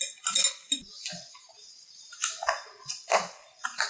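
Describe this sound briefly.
Wire balloon whisk stirring whipped cream in a glass bowl by hand, with tea custard poured in.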